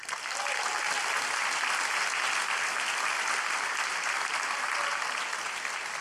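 Audience applauding: steady clapping that swells in just after the start and eases off slightly toward the end.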